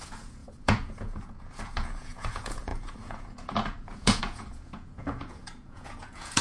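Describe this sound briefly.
Hockey card box and pack wrapper being opened by hand.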